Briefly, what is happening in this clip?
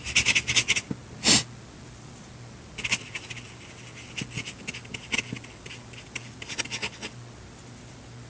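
Small watercolor brush stroking a light wash across paper: faint, soft scratchy brushing in short runs.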